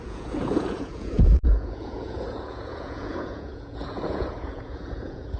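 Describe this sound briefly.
Small lake waves lapping and washing onto a sandy, pebbly shore, rising and falling in repeated surges.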